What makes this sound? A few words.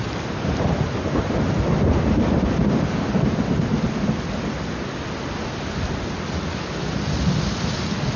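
thunderstorm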